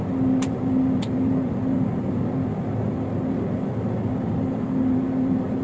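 Heavy engine running steadily, a constant noisy drone with a low hum, and two sharp clicks about half a second in.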